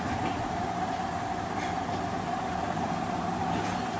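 Steady machine-like hum with a constant high whine, unchanging throughout, with a couple of faint taps.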